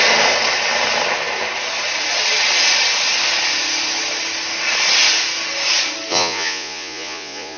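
Water poured from a steel bowl into roasted besan (gram flour) in a steel kadhai while a steel spatula stirs it, an even splashing rush that is loudest at the start. A sharp knock comes about six seconds in, and after it the sound is quieter.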